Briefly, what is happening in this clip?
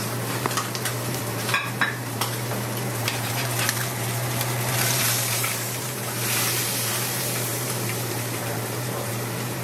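Salmon fillet frying in butter in a nonstick pan on a gas burner: a steady sizzle with small crackles and pops, swelling louder now and then. A steady low hum runs underneath.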